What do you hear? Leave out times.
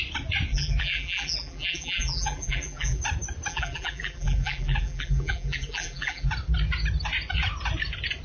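Yellow bittern nestlings giving quick, high begging chirps in the nest, over a steady high-pitched drone.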